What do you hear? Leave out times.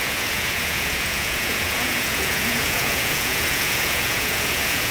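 Heavy rain falling steadily, an even hiss of rain on the street and lawns.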